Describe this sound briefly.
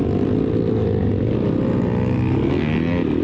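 Four-stroke pit bike engines running under way on a dirt track, the pitch rising and falling with the throttle and gear changes.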